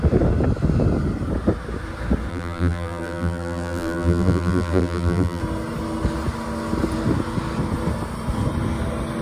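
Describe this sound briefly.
Hitachi Zaxis 75US-3 compact excavator's diesel engine running steadily under hydraulic load as the boom, arm and bucket work.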